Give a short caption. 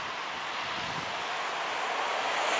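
Road traffic noise.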